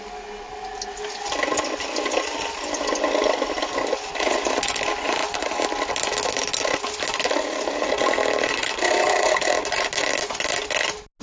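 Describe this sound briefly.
Scrubbing and scraping on a Suzuki GS150's aluminium engine side cover as its old, lifting paint is worked off.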